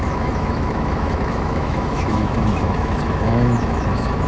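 Diesel engine of a Volvo city bus idling: a steady low rumble with a faint steady whine.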